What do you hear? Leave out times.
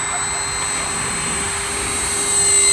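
Electric motor and propeller of an 800mm foam RC Hawker Tempest in flight, a steady high whine.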